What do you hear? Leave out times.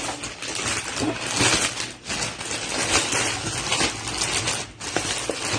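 A thin plastic shipping bag and a tape-wrapped bubble-wrap parcel crinkling and rustling as they are handled, in an irregular run of crackles with brief pauses.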